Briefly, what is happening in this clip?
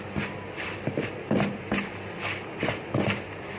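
Wooden spatula stirring wheat flour and warm water in a plastic bowl to mix the dough.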